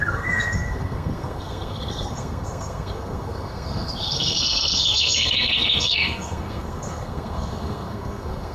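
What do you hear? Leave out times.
Outdoor ambience of high-pitched calls from wild birds and insects.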